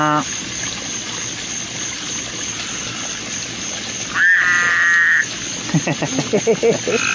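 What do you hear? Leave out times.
A frog calling at the edge of a backyard pond.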